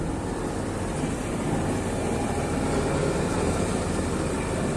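A sailboat's engine running steadily under way, a low, even drone with the wash of wind and water over it.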